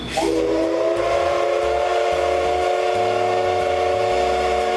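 The steam whistle of the C58 363 steam locomotive sounds one long, steady blast of several tones at once, starting with a short hiss of steam about half a second in. It is the departure whistle as the train pulls out of the station.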